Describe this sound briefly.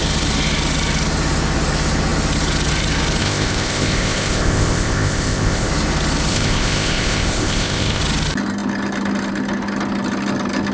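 Spindle sander running as the edge of an ash slab is sanded against the drum.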